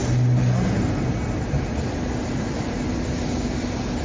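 Mori Seiki MH-633 machining centre running inside its enclosure with coolant spraying: a steady mechanical noise with splashing hiss, and a low hum for about half a second near the start. It cuts off suddenly near the end.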